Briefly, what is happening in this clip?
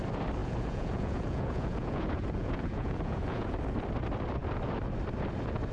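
Steady wind rush on the microphone of a motorcycle at highway speed, with the Honda H'ness CB350's engine and road noise underneath.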